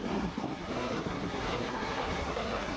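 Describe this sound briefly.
Steady rushing noise of a dog sled running along a snow trail, with wind buffeting the microphone.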